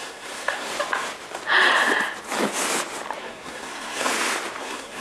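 Cotton dust bag rustling as a leather handbag is pulled out of it by its handles, with a few light clicks about a second in.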